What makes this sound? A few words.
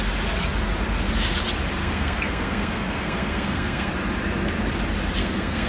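handling noise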